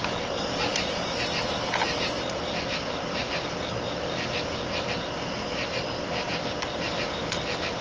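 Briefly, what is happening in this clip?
Night insects, crickets among them, chirping in a steady pulsing rhythm, with a few short faint clicks.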